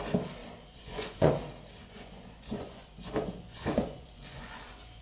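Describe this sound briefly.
Hands kneading and squeezing wet rolled-oat and egg dough in a glass bowl: irregular squishing and scraping, with short knocks of hands and dough against the glass.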